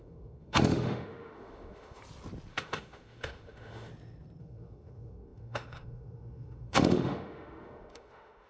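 Two rifle shots from a Rock River CAR A2 AR-15 carbine, about six seconds apart: the first about half a second in, the second near the end, each with a long trailing echo. A few lighter clicks and knocks fall between them, and the sound fades out at the end.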